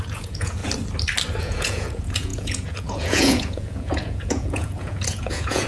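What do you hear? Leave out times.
Close-miked mukbang eating sounds: wet chewing, lip smacking and the squelch of rice and gravy mixed by hand, heard as irregular wet clicks over a steady low hum.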